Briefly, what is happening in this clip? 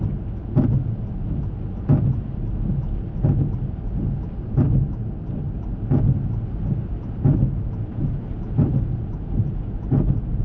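Inside an Acura MDX in the rain.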